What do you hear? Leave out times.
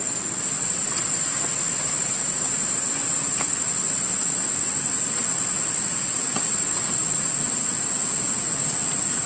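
Steady high-pitched drone of insects, one unbroken thin note held over a soft background hiss, with a few faint clicks late on.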